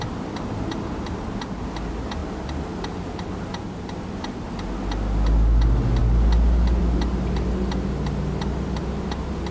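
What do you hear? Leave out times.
A car's turn-signal indicator ticking steadily in the cabin while the car waits stopped at an intersection.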